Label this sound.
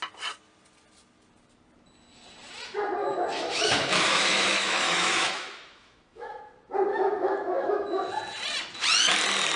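power drill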